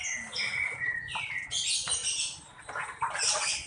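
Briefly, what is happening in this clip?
A small bird chirping over and over.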